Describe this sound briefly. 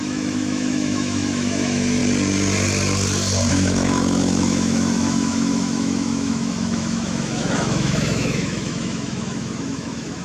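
A motor vehicle's engine passing by.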